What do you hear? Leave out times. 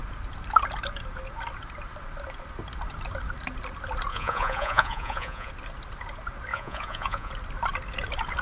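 Canoe being paddled on a river: water swishing and dripping with the paddle strokes over a low rumble.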